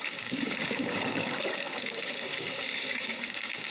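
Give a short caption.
Underwater sound picked up through a diving camera's housing: a steady dense crackle of sharp clicks.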